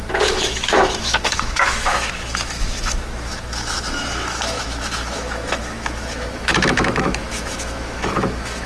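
CNC router's Z-axis being jogged down in short, irregular steps to touch the end mill off on a slip of paper, with handling noises of the paper and jog controller, over a steady low hum.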